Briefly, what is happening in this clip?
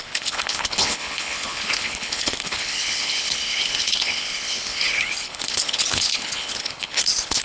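Scattered light metal clinks and knocks of a motorcycle drive chain, sprocket and rear brake parts being handled as the rear wheel is fitted back.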